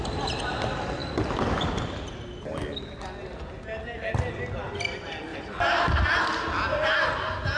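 Futsal ball being kicked and bouncing on a wooden indoor court, a few sharp thuds with the loudest about five and a half seconds in, echoing in a large hall. Players shout and call to each other, busiest in the second half.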